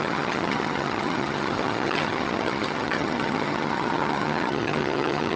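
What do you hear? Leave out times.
Working din of a street food stall: a steady rushing noise with sharp clinks and clatters scattered through it.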